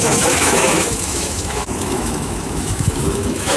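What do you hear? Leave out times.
Water jetting from a garden hose spray nozzle and spattering on a car's body panels and wheel as the car is rinsed off.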